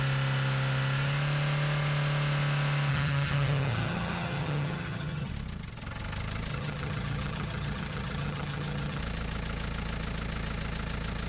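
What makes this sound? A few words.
diesel engine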